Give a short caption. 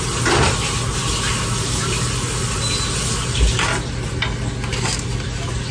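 Kitchen clatter of dishes and pots as food is served onto a plate: a few scattered knocks and clinks.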